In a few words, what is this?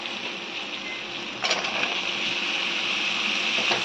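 frying food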